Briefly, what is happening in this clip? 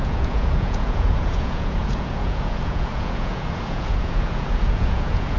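Wind buffeting the microphone over a steady rumble of engine noise and water as a small fishing boat motors past, its bow wave and wake splashing.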